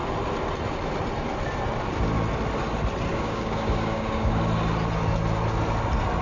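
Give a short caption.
Vehicle engine running as it drives along, with steady road and wind noise; its low hum comes and goes as the engine speed changes.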